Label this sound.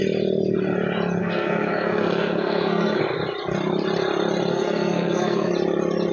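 engine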